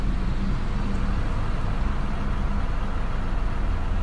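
Steady engine and road noise of a car in motion, heard from inside the cabin.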